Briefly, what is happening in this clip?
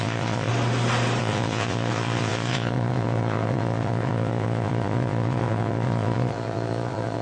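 A small electric motor hums steadily with a hiss.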